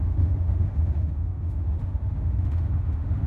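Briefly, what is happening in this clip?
Road noise inside a car cruising at highway speed: a loud, steady low rumble of engine and tyres.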